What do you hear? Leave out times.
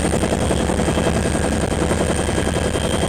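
Bell 212 helicopter heard from inside the cockpit: the steady whine of its twin turboshaft engines over the dense beat of the rotor and gearbox.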